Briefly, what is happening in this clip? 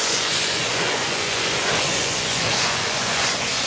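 Pressure-washer wand spraying a high-pressure water rinse onto a truck trailer's rear doors.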